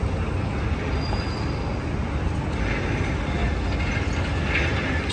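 City street ambience: a steady low rumble of traffic, with a brief high squeal near the end.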